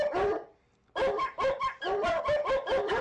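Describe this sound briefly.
A dog yapping and yelping in rapid high-pitched runs, with short breaks between the runs, very loud throughout.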